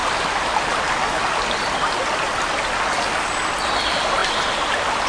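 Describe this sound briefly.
Steady rush of running water from a stream.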